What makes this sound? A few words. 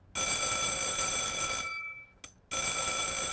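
bell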